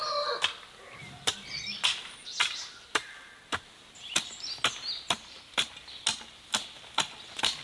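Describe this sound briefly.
A garden hoe chopping into soil in repeated sharp strikes.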